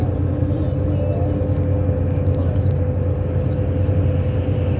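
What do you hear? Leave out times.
Steady engine and road noise from inside a moving vehicle: a low rumble with a steady droning tone above it.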